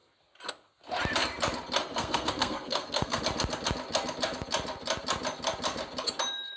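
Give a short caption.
New 200 cc single-cylinder four-stroke engine on a mini buggy starting for the first time.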